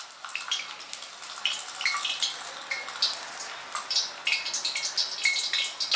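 Very hot cooking oil in a cast-iron karahi crackling and spitting with quick irregular pops as a steel ladle moves through it; the oil has just been taken off the flame after being heated until a test piece of onion fried at once.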